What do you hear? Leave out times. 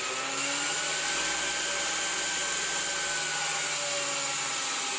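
Belt grinder's electric motor driven by an Invertek Optidrive variable-frequency drive. It spins up with a rising whine and runs steadily.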